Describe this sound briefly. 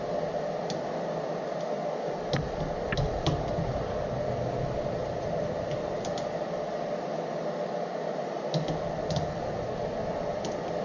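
Ratchet-head torque wrench ratcheting and clicking as the bolts of a cam phaser limiter are tightened to 14 ft-lb, with scattered sharp clicks and handling noise over a steady background hum.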